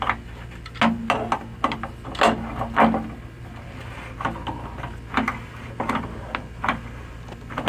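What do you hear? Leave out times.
Irregular sharp clicks and taps of pliers and metal parts being worked at an electric water heater's lower heating element and thermostat while they are fitted.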